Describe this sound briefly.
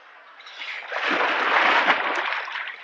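An American black bear splashing in a shallow creek. There are four bursts of splashing.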